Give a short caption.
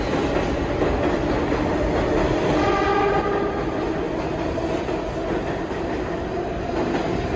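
New York City Subway train running in the station, with steady rumbling wheel and rail noise.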